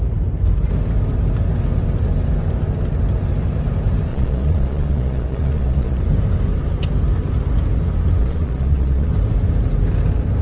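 Steady low rumble of a diesel Toyota van driving on a gravel road, heard from inside the cabin: engine and tyres on gravel together, with scattered faint ticks.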